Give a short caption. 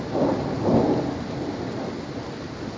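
Steady rain during a thunderstorm.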